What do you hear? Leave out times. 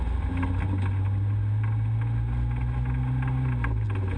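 Off-road race vehicle's engine running hard, its pitch climbing and falling a few times as it accelerates and eases off. Many short knocks and rattles come through as it is driven over the rough dirt trail.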